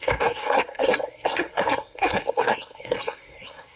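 Rottweiler breathing hard close up, tired after running: a quick, irregular run of short breaths, a few a second.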